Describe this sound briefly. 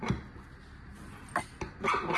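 Metal knocks and clicks as an e-bike hub motor's internal gear and clutch assembly is pushed and seated into its hub shell.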